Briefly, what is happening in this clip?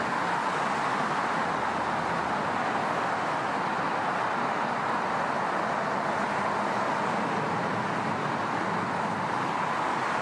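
Steady freeway traffic noise: a continuous, even rush of tyres and engines from many passing vehicles.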